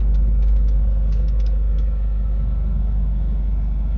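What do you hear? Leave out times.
Nissan Patrol Y61's 3.0-litre four-cylinder turbodiesel running steadily at low revs, heard from inside the cabin.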